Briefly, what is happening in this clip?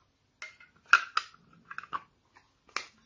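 Hard plastic toy containers being handled, clicked open and emptied into a glass dish.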